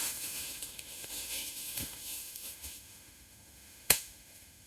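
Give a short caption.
Scattered sharp clicks and cracks.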